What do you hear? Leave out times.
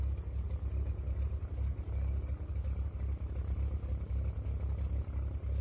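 Cessna single-engine piston plane's engine running close by with its propeller turning, loud and steady.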